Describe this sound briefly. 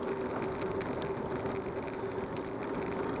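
Bicycle rolling along a paved road: steady tyre and rolling noise with a constant hum, broken by scattered small clicks and rattles.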